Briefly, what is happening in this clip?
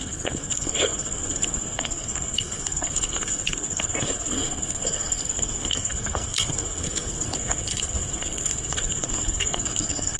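Close-miked eating sounds: wet chewing, lip smacks and fingers working rice and spicy chicken curry on a steel plate, a string of small clicks and ticks with two sharper clicks late on. A steady high-pitched whine sits behind it.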